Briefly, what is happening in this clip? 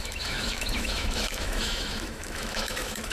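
Mountain bike rolling along a dirt singletrack: steady low wind-and-tyre rumble, with a few sharp clicks and rattles from the bike.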